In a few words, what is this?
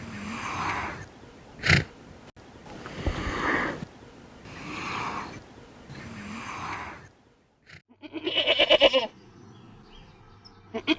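goat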